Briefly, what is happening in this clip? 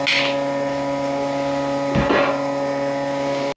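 A steady electrical hum of several even tones, with scattered clicks and sharp knocks as a screwdriver and a loose sheet-metal lathe guard are handled and set down.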